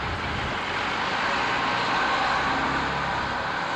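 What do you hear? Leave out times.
Street traffic.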